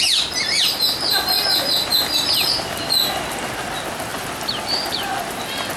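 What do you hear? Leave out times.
Birds calling faintly outdoors.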